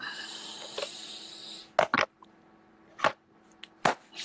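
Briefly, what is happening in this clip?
Sharp hand claps close to a phone's microphone.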